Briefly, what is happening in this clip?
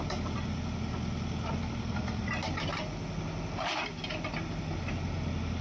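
Diesel engines of a backhoe loader and tractors running steadily, with scattered knocks through the first two-thirds.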